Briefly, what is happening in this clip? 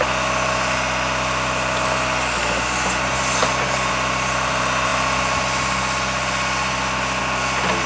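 Case backhoe loader's diesel engine running steadily while the backhoe digs.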